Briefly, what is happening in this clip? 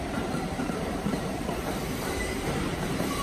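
New York City subway train rolling slowly past.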